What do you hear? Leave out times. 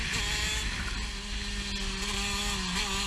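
Racing kart engine heard onboard during a lap: high revs held down the straights, the pitch falling as the kart slows for corners and climbing again on the throttle.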